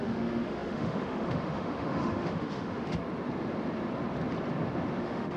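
Steady road noise of a moving car heard from inside the cabin, with a few light clicks.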